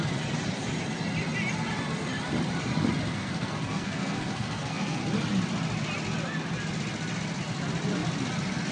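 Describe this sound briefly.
Motorcycles and motor trikes rolling past slowly one after another, their engines running steadily at low revs, with crowd chatter.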